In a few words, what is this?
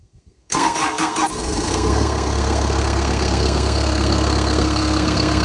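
diesel engine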